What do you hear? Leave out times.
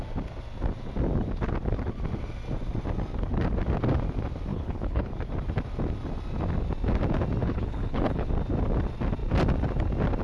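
BMW K1200R Sport motorcycle's inline-four engine running at road speed, buried under loud, continuous wind buffeting on the microphone.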